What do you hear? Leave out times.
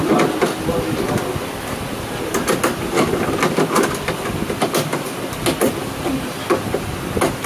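Hands and a screwdriver working at the plastic inner body panel of a Honda Airblade 150 scooter: scattered sharp clicks and taps of plastic at irregular intervals.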